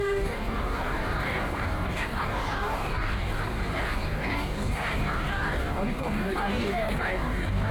Gongming St., Tamsui Dist. - walking in the Street
Rain inundated the streets, Walking in the night market, Binaural recordings, Sony PCM D50 + Soundman OKM II